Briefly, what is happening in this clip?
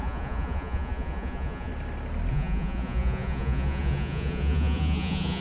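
Alexander ALX400 double-decker bus running its diesel engine.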